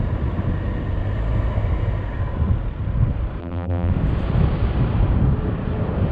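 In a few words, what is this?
car engine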